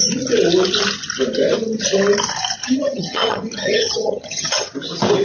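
Water pouring from a plastic bottle into a plastic shaker cup, with a few sharp knocks in the second half.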